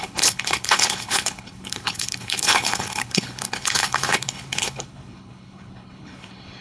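Foil-lined Topps Chrome baseball card pack wrapper crinkling and tearing as it is ripped open and the cards are slid out. The rustling stops about four and a half seconds in.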